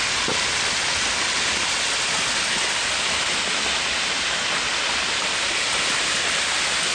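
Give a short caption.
Small shallow forest stream running with a steady babbling rush, with a few faint clicks scattered through.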